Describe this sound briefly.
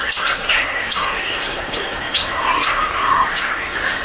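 Jungle birds calling: repeated short arched whistles and sharp high chirps from several birds.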